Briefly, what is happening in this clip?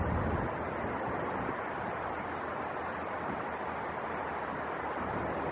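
Strong wind buffeting the microphone.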